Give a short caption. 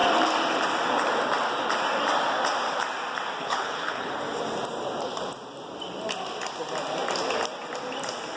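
Table tennis ball clicking off the paddles and the table during a doubles rally, with people talking in the background.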